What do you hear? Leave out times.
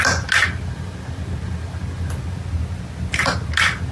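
Plastic reacher-grabber tool clicking as its jaws are squeezed and released.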